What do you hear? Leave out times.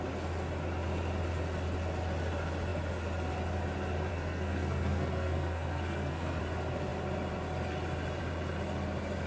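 2004 John Deere 9660 STS combine's diesel engine running steadily as the combine drives, with a constant low engine note.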